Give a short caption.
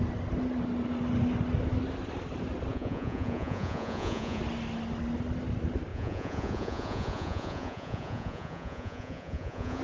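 Small waves washing onto a pebble shore, with wind buffeting the microphone.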